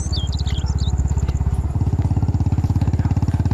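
Motorcycle engine running with an even, rapid beat of firing pulses as the bike rides along, growing louder about one and a half seconds in as it comes closer.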